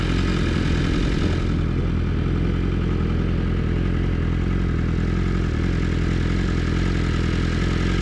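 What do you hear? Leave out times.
Sportbike engine running steadily.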